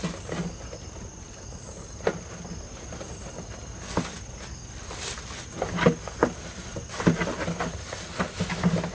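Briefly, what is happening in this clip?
Plastic bag rustling and crinkling as a parcel is unwrapped by hand, with small clicks and taps from handling a box.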